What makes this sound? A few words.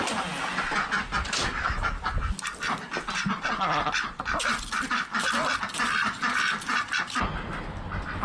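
duck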